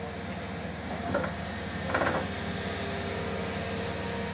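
A heavy construction machine's engine running steadily with a low, even hum, and a short louder sound about two seconds in.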